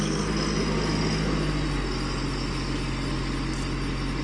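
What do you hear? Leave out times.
TYM T264 subcompact tractor's engine running as it drives with a load of brush in the front grapple, the engine note changing a couple of times.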